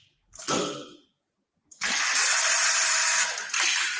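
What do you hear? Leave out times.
HighTex ASM911 programmable pattern sewing machine running two automatic sewing cycles.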